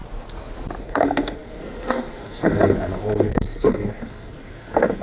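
Hard plastic parts of a ride-on toy being handled as the seat is lifted off: a sharp knock at the start, then scattered short clatters and scrapes.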